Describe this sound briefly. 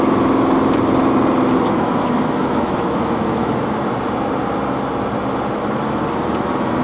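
A vehicle's engine running steadily as it drives along a wet dirt road, heard from inside the cab, its note shifting up and down with the throttle.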